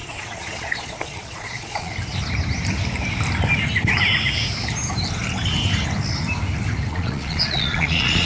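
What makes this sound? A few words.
bird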